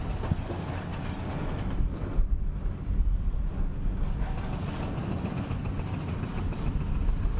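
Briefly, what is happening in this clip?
Concrete rubble and steel falling and crashing down through a partly demolished concrete silo building, a continuous heavy rumble with sharp cracks now and then, mixed with the running diesel engine of a high-reach demolition excavator.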